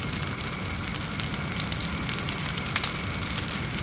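Fire crackling: a steady hiss of flames with many sharp crackles and pops, one louder pop about three seconds in.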